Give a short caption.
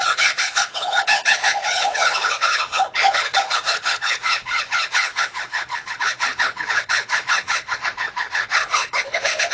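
Laughing kookaburra's laughing call: a long run of rapid, rolling notes.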